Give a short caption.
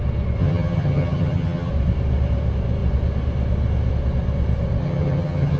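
BART 1972 Rohr B2 railcar running at speed between stations, with its Adtranz 1507C traction motors: a steady loud rumble of wheels and motors, with a faint whine from the propulsion.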